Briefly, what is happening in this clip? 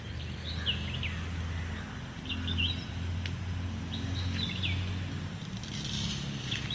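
Small birds chirping in short, scattered calls over a low steady hum, with a few brief rustles or clicks.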